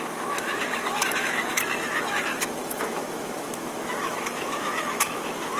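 Hand-cranked Biddle megger's generator whirring as its crank is turned, with a faint wavering whine and a few light clicks, while it tests the compressor wiring's insulation to the frame.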